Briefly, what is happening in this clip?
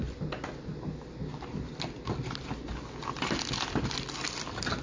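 Trading-card pack wrapper crinkling as it is handled.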